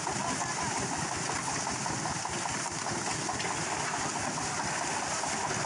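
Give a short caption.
Mobile concrete mixer running steadily, its engine turning the drum with wet concrete churning inside.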